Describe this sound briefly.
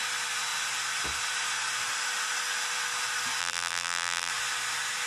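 Makita compact router running at full speed as a CNC spindle: a loud, steady high-pitched whine with air noise, cutting holes in a wooden plate.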